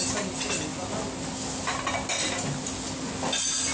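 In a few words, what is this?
dishes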